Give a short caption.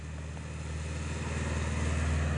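A lowered 1990 Volkswagen Caravelle T3 drives past on a wet road.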